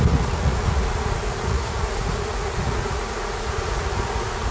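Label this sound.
honey bees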